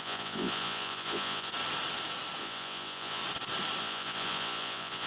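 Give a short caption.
Light, scattered clicks of a computer mouse and keyboard, about a dozen spread unevenly through, over a steady background hiss with a faint thin high tone.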